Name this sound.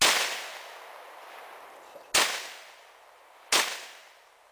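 pistol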